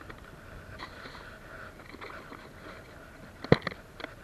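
Plastic fishing box being handled and packed: faint rustling, then a sharp plastic click near the end with a few lighter knocks after it.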